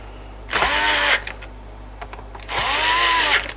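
Cordless drill-driver spinning up and back down in two short bursts about two seconds apart, each under a second and rising then falling in pitch, as it runs screws into the sheet-metal bottom panel of an automatic transfer switch to close it.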